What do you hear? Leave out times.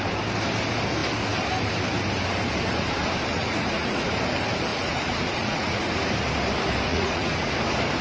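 Steady, even rushing of heavy rain and fast-flowing floodwater on a street.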